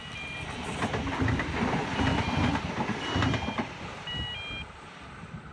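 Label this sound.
train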